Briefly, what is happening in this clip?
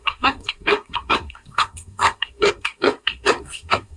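Close-up eating sounds of a person eating kalguksu noodles from spicy dumpling hot pot.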